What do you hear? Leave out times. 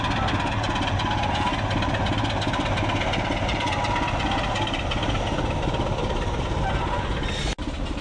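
Class 25 diesel locomotive's Sulzer six-cylinder engine running.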